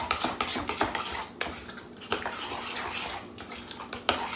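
Kitchen utensil clinking and scraping against a bowl as thick yogurt sauce is worked, with a quick run of small clicks.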